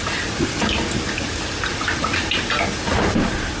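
Whisk stirring melting cream cheese and heavy cream in a saucepan: faint, irregular wet ticks and slaps.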